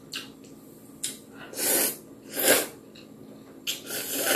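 Noodles being slurped from a bowl of soup: three short slurps about one and a half, two and a half and four seconds in, with a few light clicks between them.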